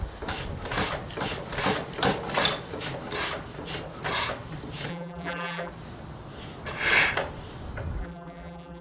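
Rhythmic rasping, about two strokes a second, from hands working on a Lister stationary engine ahead of a cold start. The strokes thin out and stop about two seconds before the end.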